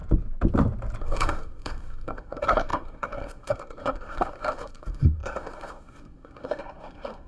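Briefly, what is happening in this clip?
Plastic shrink wrap being torn and crinkled off a box of trading cards, in irregular crackling rustles.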